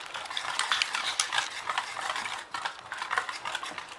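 Wire whisk stirring wet egg-and-idli batter in a stainless steel bowl: a steady run of fast scraping and small metallic clicks as the wires hit the bowl.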